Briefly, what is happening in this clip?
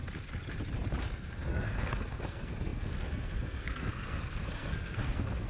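Heavy wind buffeting on the microphone over a continuous low rumble, with scattered short knocks and rattles.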